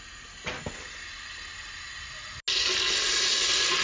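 Butter melting in a metal pot on a gas burner: faint at first with one light knock, then, after an abrupt cut about two and a half seconds in, a steady sizzle.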